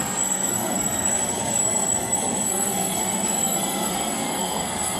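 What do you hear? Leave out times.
Small gas-turbine engines of radio-controlled model jets running.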